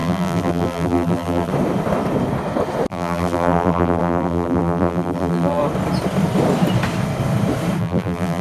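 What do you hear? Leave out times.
Wind buffeting the microphone over the steady running of a road vehicle on the move.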